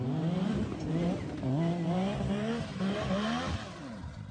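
Turbocharged Yamaha YXZ1000R side-by-side's three-cylinder engine revving up and down again and again under hard throttle, then dropping to a lower steady note near the end.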